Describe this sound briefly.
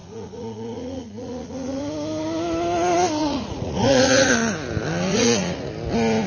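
Nitro glow engine of a Traxxas Nitro Rustler RC truck buzzing as it drives, its pitch rising and falling with the throttle.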